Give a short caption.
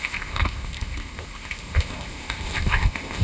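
Water rushing and splashing past the hull of a Weta trimaran under sail, mixed with wind buffeting a bow-mounted microphone as a low rumble.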